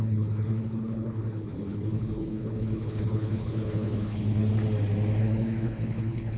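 Cub Cadet zero-turn riding mower's engine running steadily at mowing throttle with a constant hum, growing a little louder about two-thirds of the way in as the mower comes close.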